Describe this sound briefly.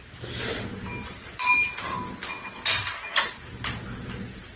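Metal spoons and chopsticks clinking against ceramic bowls and a metal serving tray during a meal, in scattered short ringing clinks.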